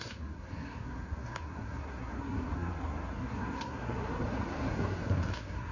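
Steady road-traffic noise, slowly growing louder, with a few faint clicks.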